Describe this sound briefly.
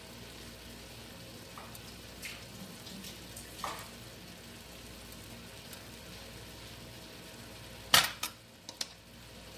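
A utensil stirring okra in a cooking pot, knocking and scraping against the pot in short clusters of clinks with pauses between, over a steady background hiss.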